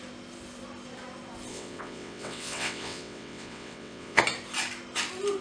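Chef's knife on a wooden cutting board as garlic is crushed with salt under the flat of the blade. It is mostly quiet, with a soft scrape about two and a half seconds in, then a few sharp knocks and scrapes of the blade on the board in the last second and a half, the first of them the loudest.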